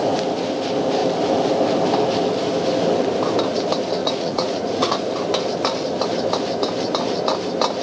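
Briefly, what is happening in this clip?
Metal ladle scraping and knocking against a wok as egg fried rice is stir-fried and tossed, over the steady rush of a high-powered gas wok burner.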